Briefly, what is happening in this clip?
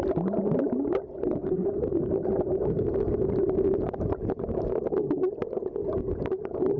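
Muffled underwater sound of a swimmer kicking and stroking in a pool: churning water and bubbles with a steady hum and many small clicks.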